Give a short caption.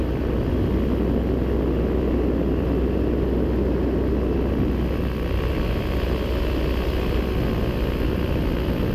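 Paramotor engine and propeller running steadily in flight, loud and close, with wind noise on the microphone.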